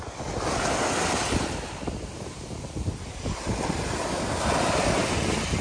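Small surf waves washing up onto a sandy beach: a surge of foamy hiss about a second in and another about four seconds in, over the low buffeting of wind on the microphone.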